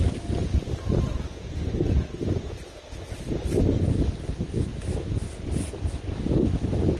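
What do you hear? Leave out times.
Wind buffeting an outdoor microphone.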